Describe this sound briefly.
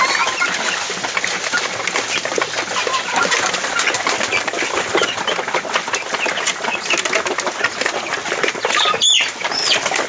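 A mixed flock of pigeons and free-range chickens: wings flapping, with many small clicks and scuffles of pecking at feed and scratching on the ground.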